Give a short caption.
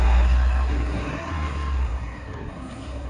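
Garbage truck's diesel engine running.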